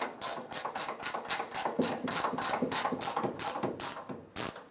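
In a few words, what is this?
ratchet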